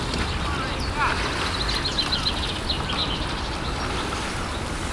Rowers on the River Thames passing under the railway bridge (The brick bridge was designed by Isambard Kingdom Brunel and is commonly referred to as 'The Sounding Arch' due to its' distinctive echo).
Buckinghamshire, UK, 5 March